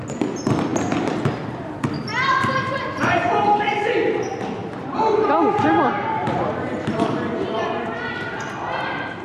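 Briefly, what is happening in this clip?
A basketball being dribbled and bouncing on a hardwood gym floor, with shouting voices echoing through the large gym.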